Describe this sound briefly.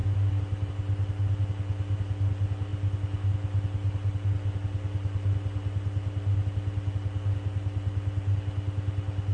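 Steady low electrical hum with a few fainter higher tones over light hiss: the background noise of an air traffic control radio recording while no one is transmitting.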